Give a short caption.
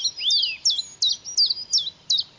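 Songbirds singing: repeated phrases of quick, high chirping notes mixed with falling sweeps, in three main bouts separated by quieter stretches of softer calls.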